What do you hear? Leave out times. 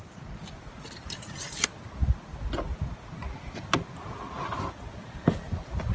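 Scattered faint clicks and taps, with one short scrape, of a pressure-treated board being handled and marked with a pencil.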